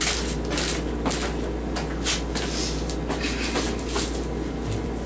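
A string of short rustles and knocks as someone moves about and sits down, over a steady low hum.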